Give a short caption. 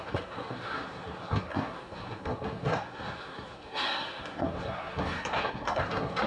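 Irregular knocks, clicks and rustling of someone moving about a dark room and handling a door.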